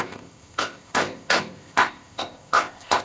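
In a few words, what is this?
hammer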